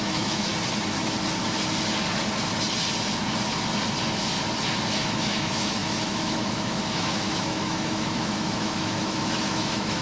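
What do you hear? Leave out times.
A water tanker truck's engine runs steadily, with the hiss of a high-pressure hose jet spraying the pavement.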